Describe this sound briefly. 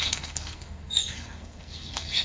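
Black-winged stilts bathing in a shallow pond, splashing and flapping their wings in the water, with short high bird chirps scattered through.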